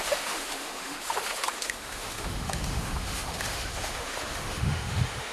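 Moving river water, a steady wash with some gurgling, joined about halfway through by a low rumble of wind on the microphone.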